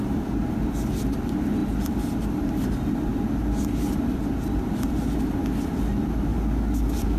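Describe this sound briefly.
Steady low background hum with faint, irregular soft clicks from a crochet hook working yarn.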